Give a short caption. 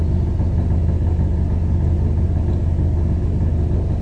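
A steady low hum runs throughout, like an appliance or electrical hum in a small room. Faint scattered clicks and scrapes of a metal spoon against a plastic takeaway tub come and go over it.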